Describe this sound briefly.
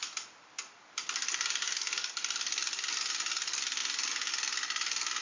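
Lifting mechanism of a kart loading trolley running in bursts with a fast, even mechanical clatter as it raises a kart.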